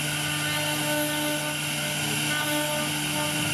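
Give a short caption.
CNC router spindle running with a V-bit, cutting a carved outline into a wooden board: a steady machine whine with the hiss of the cut.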